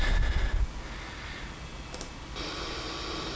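Computer mouse clicking while editing audio: a sharp click at the start and a faint one about two seconds in. A low rumble follows the first click, and a faint steady hum comes in near the end.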